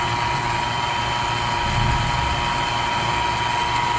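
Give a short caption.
A 4 CFM HVAC vacuum pump runs steadily with a low hum and a whining tone while pulling a vacuum on the gauge manifold hoses.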